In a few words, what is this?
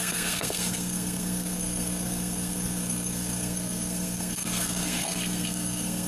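hum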